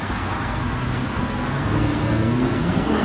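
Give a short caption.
Motor vehicle engine running over road noise, its pitch rising and falling as it speeds up and slows.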